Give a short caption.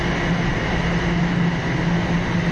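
Toronto Rocket subway train.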